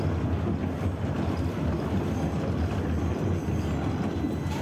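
71-154 (LVS-2009) tram running at speed, heard from inside the passenger cabin: a steady low rumble of wheels on rails and running gear, with a brief click near the end.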